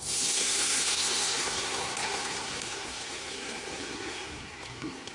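Liquid poured into hot oil with garlic and shallots in an enamelled Dutch oven: a sudden loud hiss of sizzling starts about half a second in, then slowly eases to a steadier sizzle.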